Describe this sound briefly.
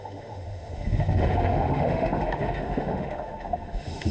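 Scuba diver breathing through a regulator, heard underwater. Each breath is a short hiss drawn through the demand valve.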